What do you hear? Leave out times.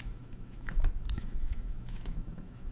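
Glossy baseball trading cards being slid one at a time off a hand-held stack: a scatter of small clicks and card-stock rubbing.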